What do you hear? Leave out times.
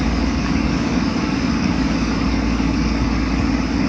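Automatic car wash heard from inside the car: a steady rush and rumble of water spray beating on the car's glass and body, with the wash machinery running.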